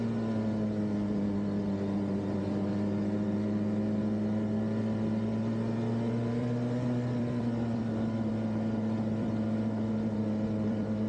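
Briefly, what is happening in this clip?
Snowmobile engine running steadily at trail speed.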